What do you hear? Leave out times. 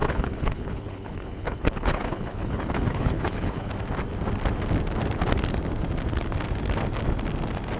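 Wind buffeting the microphone of a moving motorcycle, in irregular gusts, over the Triumph Street Triple's three-cylinder engine running steadily underneath.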